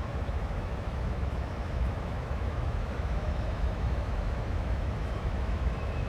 三貂嶺, 瑞芳區, New Taipei City - Train traveling through
Next to the tracks, Train traveling through, Zoom H4n+ Rode NT4
Ruifang District, New Taipei City, Taiwan, 21 November 2011, ~16:00